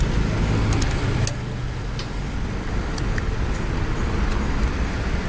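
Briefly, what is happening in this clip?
Steady road traffic noise, heaviest in the low end.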